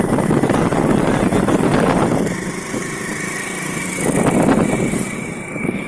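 Motorcycle engine running while riding along a road, heard from on the bike, with road and wind noise and a thin steady whine. The noise eases for a second or so a little past the middle, then picks up again.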